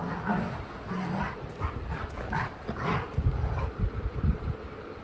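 Golden retriever making short whines and yips during play, with scuffling and low thumps of movement close by.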